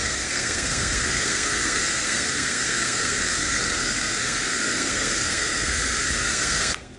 Sound effects > Objects / House appliances
WATRSpray-Samsung Galaxy Smartphone, MCU Water Hose, Jet Mode Nicholas Judy TDC
A water hose spraying in jet mode.
jet, Phone-recording, spray